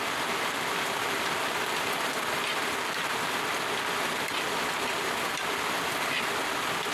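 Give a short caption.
Steady rain falling: an even patter, with now and then a single louder drop ticking out of it.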